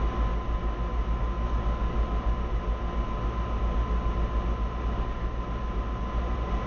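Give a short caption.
Steady low rumbling hum with a hiss over it and a thin, high steady whine, unchanging, with no voice.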